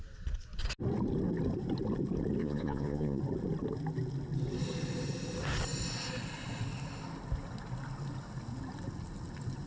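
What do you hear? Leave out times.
Underwater camera audio: a dense, low, muffled rushing of water.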